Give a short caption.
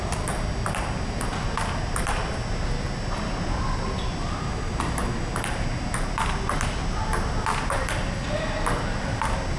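Table tennis ball clicking off the paddles and the table in rallies. There are a few sharp ticks.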